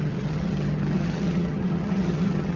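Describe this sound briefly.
A steady, loud mechanical hum, one unchanging low tone with fainter tones above it, under a faint hiss that repeats at an even pace.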